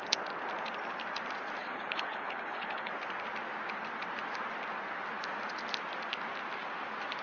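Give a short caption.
Outdoor backyard ambience.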